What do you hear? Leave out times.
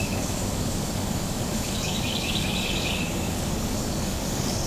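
Birds singing in woodland.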